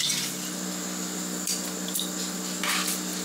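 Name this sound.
saucepan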